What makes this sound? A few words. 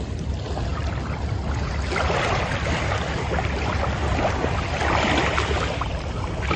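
waves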